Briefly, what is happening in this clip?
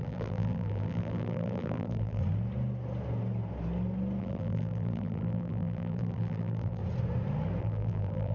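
Off-road race truck engines running hard, revving up and falling back over and over as the trucks pass, with a few sharp knocks along the way.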